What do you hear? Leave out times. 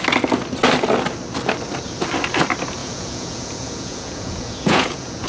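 Ice crunching and clinking in repeated bursts as a hand scoops and shoves it aside in a plastic cooler to uncover chilled whole chickens.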